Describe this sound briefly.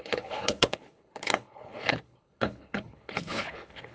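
Wooden fingerboard being flicked through tricks on a hard surface: irregular sharp clacks as the deck pops and lands, mixed with short scrapes and rolls of its small wheels, with a couple of brief pauses.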